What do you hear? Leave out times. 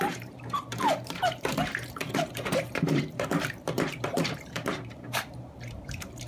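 Yorkshire terrier splashing and pawing in shallow water in a plastic wading pool, with irregular slaps, drips and small knocks of water.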